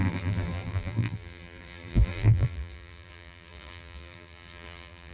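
Water rushing and splashing along the hull of a small sailboat under way in choppy sea, with wind on the microphone. Two heavy thumps come a third of a second apart just past two seconds in, after which the rush settles to a quieter hiss.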